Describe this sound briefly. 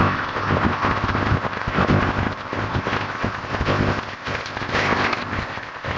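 Express passenger train running at speed, heard from an open coach door: a steady rush of wind and wheel-on-rail noise with irregular knocks.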